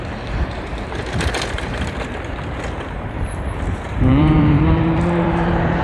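Wind and rolling noise on the microphone of a moving bicycle. About four seconds in, a louder steady low drone starts, rises briefly in pitch, then holds level until near the end.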